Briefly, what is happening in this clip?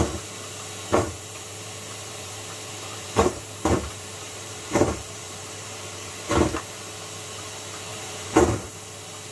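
Numatic James canister vacuum cleaner running steadily, broken by a long series of short, loud rushes as deflated rubber balloons are sucked up the hose one after another.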